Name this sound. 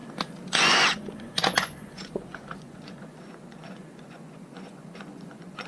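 cordless drill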